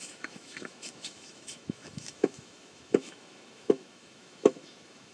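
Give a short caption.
Footsteps crunching on stony, gravelly ground.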